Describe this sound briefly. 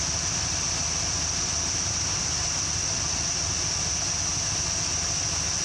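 Carbureted small-block Chevy V8 idling steadily, with a steady high-pitched whine over the low engine rumble. The engine runs at a constant idle while its manifold vacuum is read, before the carburetor's idle mixture screws are set for the highest vacuum.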